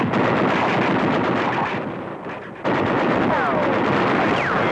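Battle gunfire: dense, rapid rifle and machine-gun fire with explosions. The din dips briefly and comes back with a sudden loud blast about three seconds in, followed by a few falling whistles.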